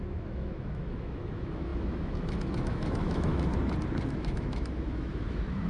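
Canon 77D DSLR shutter firing a continuous burst, about six clicks a second for roughly two and a half seconds, starting about two seconds in. It is heard over the steady rumble of passing street traffic.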